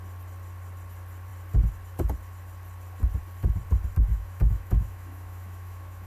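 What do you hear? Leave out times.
Keystrokes on a computer keyboard.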